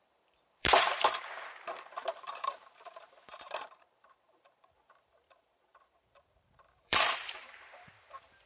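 .22 LR rifle shots from a CZ 457 Varmint, two of them about six seconds apart. A fraction of a second after the first, the bullet strikes a hanging steel target plate, which clinks and rattles for a couple of seconds as it swings.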